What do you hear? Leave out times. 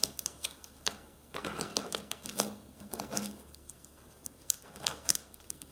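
Dry, brittle soap flakes and shavings being crumbled and crushed by hand, giving dense crackling and crunching.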